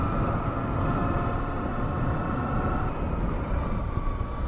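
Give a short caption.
Electric dirt bike's motor whining as it rides a dirt trail, the pitch rising and falling with speed, over a steady rush of wind and tyre noise.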